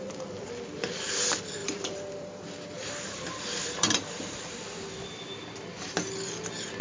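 Steel ladle scraping and clinking against a stainless steel pot while stirring milk that is being boiled down to thicken. A few sharp clinks stand out, the loudest about four seconds in, over a steady hiss.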